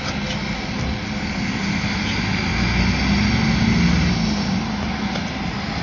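Coach bus driving past with a low engine rumble that swells about halfway through and then eases off.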